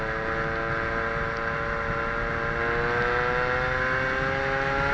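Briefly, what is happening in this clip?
Lambretta scooter's Casa Performance SSR265 two-stroke engine under way.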